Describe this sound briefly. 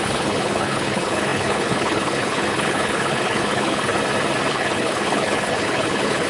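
Helicopter turbine and rotor noise heard from aboard the aircraft: a steady drone with a thin whine over a pulsing low beat.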